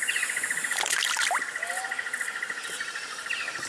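An insect trilling steadily, a rapid pulsing high note, with a few short bird chirps over it. One brief sharp noise about a second in is the loudest sound.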